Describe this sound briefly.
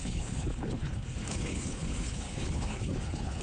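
Mountain bike descending a dirt trail: a steady rumble of tyres on the ground, with the bike rattling and knocking over bumps all through, and wind on the microphone.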